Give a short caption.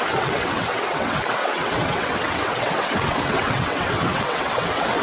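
Steady rushing noise of running water.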